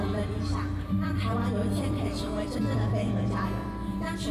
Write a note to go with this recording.
A group of college students singing, Anti-Nuclear Power, Zoom H4n+ Soundman OKM II